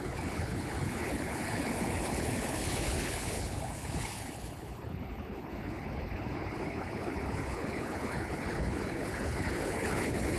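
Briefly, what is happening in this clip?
Heavy ocean surf breaking and washing over a rock riprap shoreline, a continuous churning whitewater sound.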